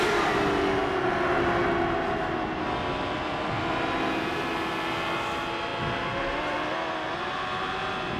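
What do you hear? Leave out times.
Indy car's turbocharged V8 engine running at high revs on an oval, its pitch sliding down and back up with the throttle.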